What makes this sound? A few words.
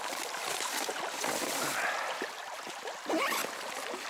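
stream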